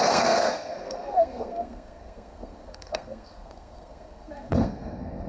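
A firework rocket launches with a rushing whoosh that falls in pitch over about a second. About four and a half seconds in comes a single sharp, loud bang of a firework bursting.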